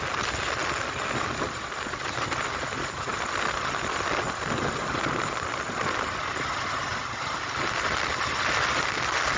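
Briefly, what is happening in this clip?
Steady rush of wind and road noise from riding along a paved road.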